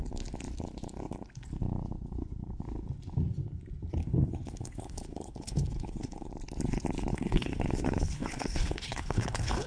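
A kitten licking and chewing a slab of raw tuna: wet smacking and lapping clicks, close to the microphone, thicker from about halfway through, with a low rumble underneath.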